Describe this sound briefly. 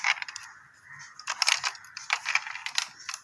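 Toy model cars clicking and clattering as one is picked up, handled and set down among others, in a few short bursts of clicks.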